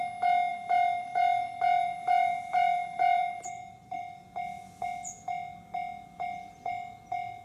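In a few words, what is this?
level crossing bell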